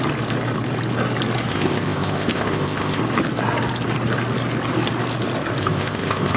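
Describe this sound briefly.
Kenmore built-in dishwasher running its cycle: the pump motor hums steadily while water rushes and splashes inside the tub.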